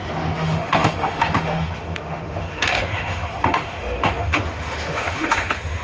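Screwdriver undoing the screws on the plastic underside of a cable TV set-top box: scattered small clicks and scrapes of the bit in the screw heads and the casing, over a low steady hum.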